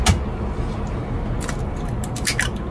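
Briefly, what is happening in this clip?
A house cat meowing.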